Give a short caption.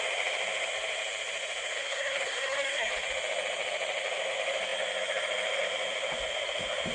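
Steady night chorus of insects in a rice paddy, an even, unchanging sound layered in several high pitches, with a few faint knocks.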